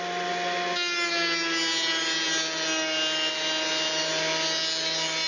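Benchtop thickness planer running with a steady motor whine. About half a second in, a thin maple strip feeds into the cutterhead and a loud planing noise joins it, the motor's pitch sagging slightly under the load, until the cut ends shortly before the close.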